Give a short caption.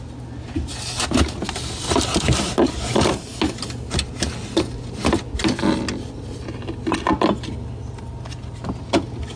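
Rummaging through a refrigerator: irregular clinks and knocks of jars, bottles and containers being shifted on the shelves, with some rustling, over a low steady hum.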